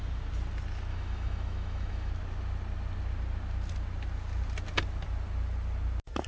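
Toyota Land Cruiser 80-series inline-six running low and steady as the truck crawls along a dirt trail, heard from inside the cab as a deep rumble, with a couple of faint knocks. The sound cuts off abruptly near the end.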